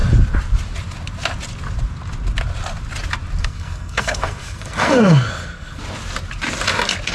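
Irregular clunks, knocks and scrapes of a heavy truck battery being tugged at and shifted in a tractor's cramped battery compartment, with a short falling groan about four and a half seconds in.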